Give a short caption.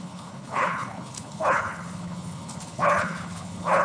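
A small dog nosing and mouthing at a cracked egg in the grass.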